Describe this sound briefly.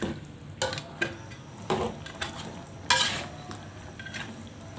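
Metal ladle stirring and scraping around a metal wok of spicy chicken-feet and meatball broth, in irregular clinks and scrapes.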